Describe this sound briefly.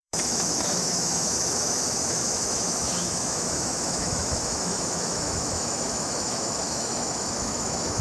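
Steady, high-pitched drone of insects singing, unbroken throughout.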